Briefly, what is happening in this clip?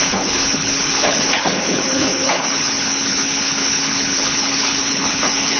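Perfecta guillotine paper cutter running with a steady motor hum.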